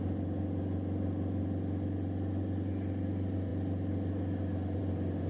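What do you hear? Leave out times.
Toyota Hiace van's engine heard from inside the cab while driving, with road noise.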